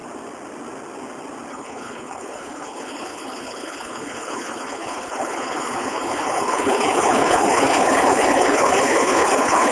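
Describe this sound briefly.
The Ginga overnight express train passing close by.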